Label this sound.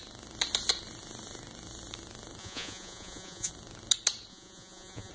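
finger snap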